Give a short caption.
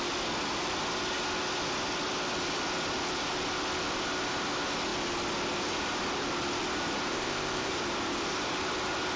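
Heavy railway track-maintenance machinery running loudly and steadily, engine and hydraulics, as it works the ballast around the ties.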